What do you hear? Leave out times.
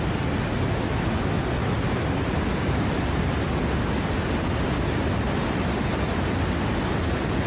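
Water of a torrent rushing through a narrow rocky gorge below, a steady, unbroken noise.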